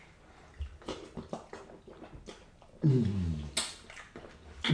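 Close-miked eating sounds of fufu and okra soup eaten by hand: soft mouth clicks and smacks, then a short vocal sound falling in pitch about three seconds in and a sharp click just before four seconds.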